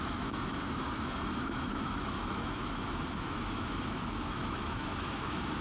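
Steady underwater pool noise heard through a submerged camera, with two faint clicks about a half and one and a half seconds in.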